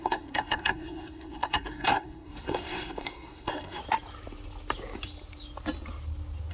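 Scattered small clicks and knocks of an opened car ECU and its casing being handled, over a faint steady hum, with a brief hiss about two and a half seconds in.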